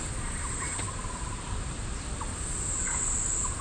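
A steady high-pitched chorus of insects in the trees, growing a little louder near the end, with a few brief chirps and a low rumble underneath.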